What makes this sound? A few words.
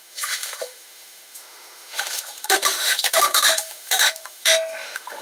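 cookware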